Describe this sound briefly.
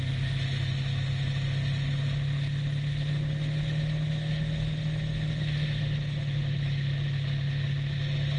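Motorcycle engine running at a steady cruising speed, its hum drifting slightly up and down in pitch. Over it is a steady hiss of wind and road noise.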